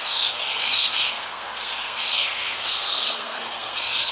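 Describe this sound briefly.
Birds chirping and trilling, many quick high calls over a steady hiss.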